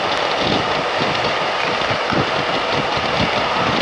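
Steady rush of wind and road noise from a motorcycle cruising at highway speed.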